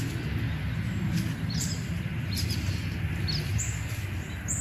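Outdoor ambience: a steady low rumble with several short, high bird chirps scattered through it.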